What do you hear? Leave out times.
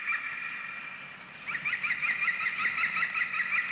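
Birds calling in a rapid, chattering stream, in three long stretches with short breaks between them.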